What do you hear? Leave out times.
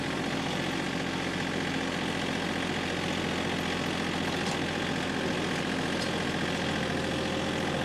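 A vehicle's engine running steadily at an even pitch.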